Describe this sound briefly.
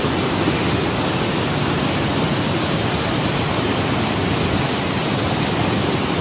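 Steady rushing of water from a rocky stream among boulders, an even unbroken hiss.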